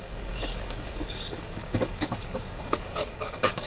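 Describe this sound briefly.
Cloth rustling and small clicks as a blouse's fabric is handled and smoothed at a sewing machine.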